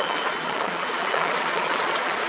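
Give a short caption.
Fast, muddy river flowing steadily past the bank, a continuous rushing wash of water, with faint steady high-pitched tones above it and a few faint clicks.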